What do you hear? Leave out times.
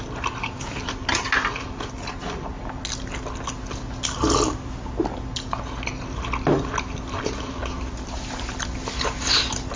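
Close-miked chewing: a mouthful of food being chewed with scattered wet clicks and smacks, and a steady low hum underneath.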